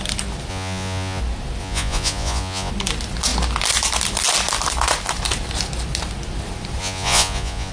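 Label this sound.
plastic wrapping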